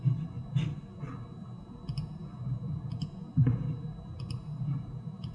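Computer mouse clicks, a few quick press-and-release pairs spaced about a second apart, with soft low thuds among them and a stronger dull thump about three and a half seconds in.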